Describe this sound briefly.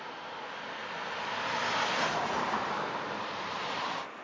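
A vehicle crossing the bridge.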